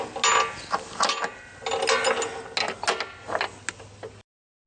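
Metal chain and hook rattling and clinking as a boat trailer's safety chain hook is fastened onto the bow eye: a quick series of sharp metallic clanks with brief ringing, cutting off suddenly about four seconds in.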